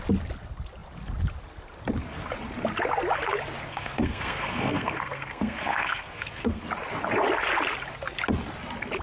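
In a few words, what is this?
canoe paddle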